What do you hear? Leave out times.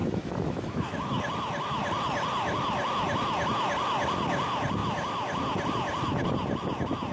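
Police siren blaring with a rapid warbling wail.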